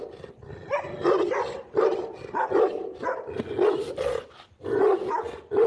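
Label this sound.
dog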